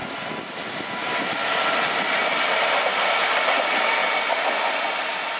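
Class 66 diesel locomotive running light engine past on the rails: its two-stroke V12 diesel running and the wheels rolling on the track. It grows louder to a peak partway through and then starts to fade as it moves away.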